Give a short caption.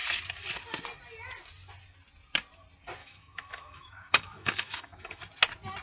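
Folded paper pamphlet being pulled out and unfolded by hand.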